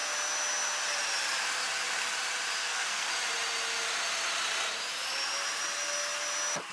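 Festool Domino joiner running with a dust extractor attached. The motor's whine sags in pitch for a few seconds as the cutter plunges into the hardwood to cut a mortise, then recovers as it is withdrawn. About six and a half seconds in it gives way to a quieter steady whir with a couple of short knocks.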